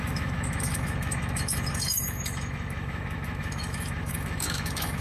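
Tow truck engine idling steadily, with steel chain links and a hook clinking as they are handled, the sharpest clink about one and a half seconds in.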